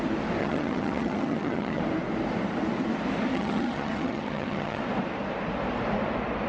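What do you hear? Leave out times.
Keihan 3000 series electric train running through a station at speed: a loud, steady rush of wheels on rail and air, with a steady hum under it.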